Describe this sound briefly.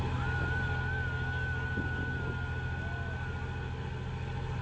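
Steady low engine drone, as heard aboard a running vehicle.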